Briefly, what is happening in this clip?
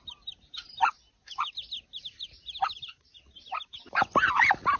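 A brood of newly hatched Muscovy ducklings peeping in a rapid, high, continuous chorus.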